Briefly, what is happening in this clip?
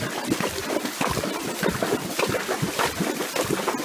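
Horse wading through a shallow creek.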